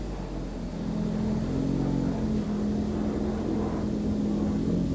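Ford Focus ST's turbocharged EcoBoost four-cylinder heard from the exhaust end, running at a steady idle, then blipped in one quick sharp rev near the end.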